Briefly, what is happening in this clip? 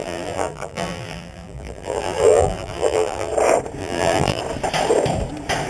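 Paintball markers firing.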